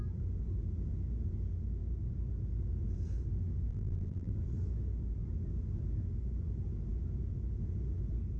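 Steady low cabin rumble of a Boeing 737 in flight: engine and airflow noise heard from inside the passenger cabin. There are two faint, brief hisses about two and a half and four and a half seconds in.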